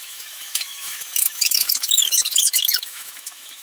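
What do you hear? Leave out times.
Painter's tape being peeled off a freshly painted wall.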